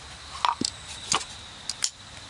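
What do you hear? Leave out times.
Wooden cutting boards and a wooden knife box being handled and set down: scattered light knocks and taps, the cutting boards being of cherry wood.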